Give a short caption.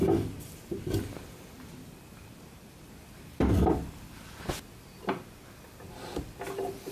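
A heavy block of old tree root knocking and scraping on a metal lathe bed as it is turned over by hand.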